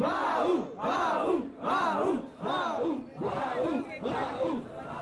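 A crowd of young men shouting a rhythmic chant in unison, one loud shout a little more often than once a second.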